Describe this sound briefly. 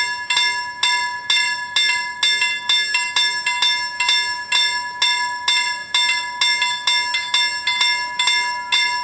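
Two level-crossing warning bells striking rapidly and steadily, starting suddenly from quiet: the crossing's alarm that a train is approaching and the barriers are coming down.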